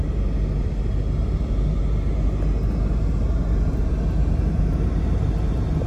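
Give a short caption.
Steady low rumble of road and engine noise heard inside a moving car's cabin.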